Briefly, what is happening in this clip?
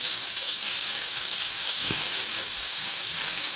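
Pupusas sizzling on a lightly oiled comal griddle, a steady high hiss.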